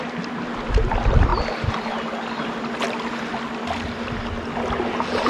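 Shallow river current running over rocks: a steady, even rush of water. There are a few low bumps between one and two seconds in.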